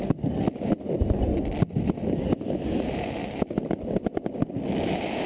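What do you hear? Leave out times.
Aerial fireworks display.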